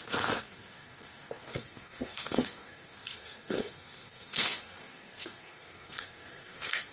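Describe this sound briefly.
A steady high drone of insects.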